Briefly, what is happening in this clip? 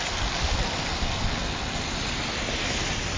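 Cyclocross bike tyres rolling through standing water on wet pavement: a steady hiss of water spray.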